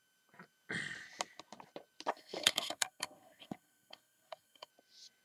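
Handling noise: a quick run of sharp clicks and light knocks with some rustling about half a second in, then a few scattered clicks, as things are moved about on a tabletop.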